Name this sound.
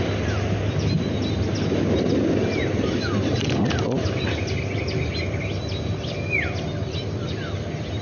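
ambience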